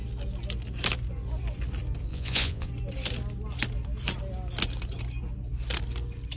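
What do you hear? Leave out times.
Clothes hangers with metal hooks clicking along a metal clothing rack rail as pants are pushed aside one pair at a time.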